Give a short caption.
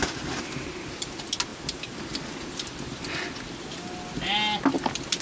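Light clicks and taps of forest mushrooms being torn by hand and dropped into a metal cooking pot.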